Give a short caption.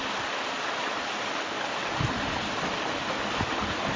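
Steady hiss of meltwater running down inside a hole in the glacier ice.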